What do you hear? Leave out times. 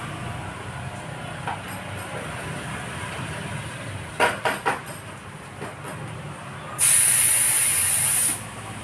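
Workshop work on a scooter's rear wheel rim during straightening: a few sharp metal taps and clicks over a steady low rumble.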